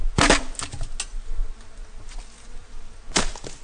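Firewood logs thrown down from a 4WD's roof rack, each landing with a sharp wooden knock: a loud hit just after the start followed by a couple of smaller knocks, and another loud hit about three seconds later.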